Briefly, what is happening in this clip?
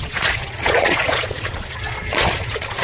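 Hands splashing and sloshing in shallow muddy water, with irregular small splashes and trickles as the water is stirred and scooped while feeling for fish.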